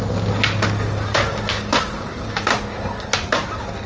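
Skateboard deck and wheels knocking on hard ground: a string of about eight sharp, irregular clacks. A low steady hum runs under the first three-quarters and then fades.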